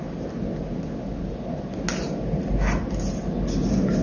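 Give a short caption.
Colour paper being folded and creased by hand: faint crackles and sharp paper ticks at irregular moments as folds are pressed flat, with the paper rustling and sliding on the table.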